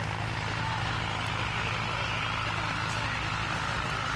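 Junkers Ju 52/3m's three radial engines running steadily at low taxiing power, a deep, even propeller drone.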